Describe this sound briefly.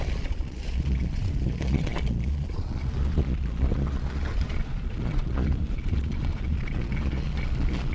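Wind buffeting the microphone.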